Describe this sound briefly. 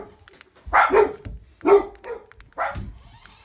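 Dog barking at a remote-control rat toy: many short, sharp barks in quick runs of two to five, with brief pauses between the runs.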